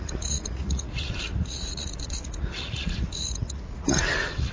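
Daiwa Exist 5000 spinning reel cranked against a hooked yellowtail kingfish, giving short high buzzing bursts every half second or so over a low rumble of handling noise.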